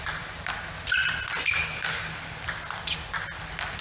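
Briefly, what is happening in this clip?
Table tennis ball struck back and forth in a long defensive rally, with chopped returns.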